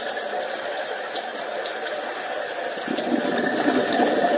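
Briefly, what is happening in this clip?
Scuba diver breathing through a regulator, heard underwater.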